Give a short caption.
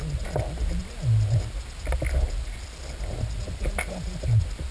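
Muffled underwater noise picked up through a dive camera's housing: a low, uneven rumble of water moving against it, with a few faint clicks and knocks.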